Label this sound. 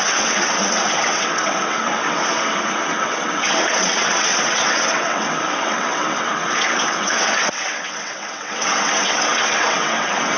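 running water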